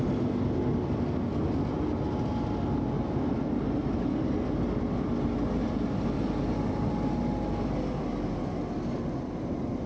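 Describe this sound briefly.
Diesel locomotives hauling a freight train past at low speed: their engines run with a steady low drone over the rumble of wheels and wagons.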